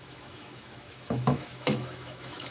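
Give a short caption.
A bowl scooping vegetable broth out of a pan: liquid sloshing and dripping.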